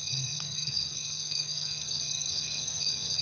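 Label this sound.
cricket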